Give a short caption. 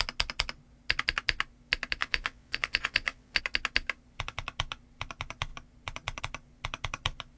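Stock Keychron V3 Max mechanical keyboard with Gateron Jupiter Banana tactile switches and double-shot OSA-profile keycaps.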